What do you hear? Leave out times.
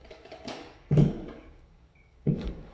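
Drywall flat box and its handle clanking and knocking several separate times, with quieter gaps between.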